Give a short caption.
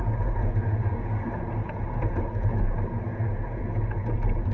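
Steady low rumble of a 7½-inch-gauge ride-on miniature railway caboose rolling along the track, swelling and easing, with occasional sharp clicks from the wheels and rails.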